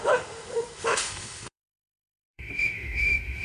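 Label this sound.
dog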